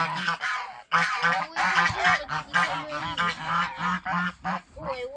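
Domestic geese honking and cackling in rapid, overlapping calls, with a brief break a little after a second in.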